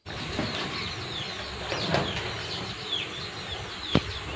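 Birds chirping: a scatter of short, high, falling chirps over a steady background hiss. The sound cuts out completely for a moment just after the start, and a single sharp click comes about four seconds in.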